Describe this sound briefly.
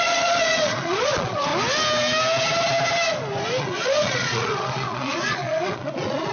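Red Bull Formula One car's V8 engine screaming at high revs while it spins its rear tyres in doughnuts.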